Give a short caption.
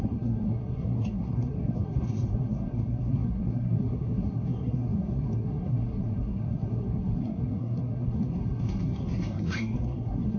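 Steady low drone of an Airbus A380 cabin in flight, engine and airflow noise.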